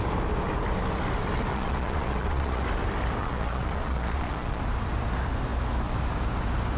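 Steady wind buffeting the camera microphone: a constant low rumble with a hiss over it.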